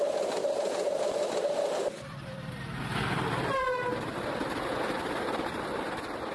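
Intercity passenger trains running past at speed, the coaches making a steady rushing noise on the track with a steady whine in the first part. After a cut, a second passing train gives a short horn blast that drops in pitch as it goes by, and its running noise fades toward the end.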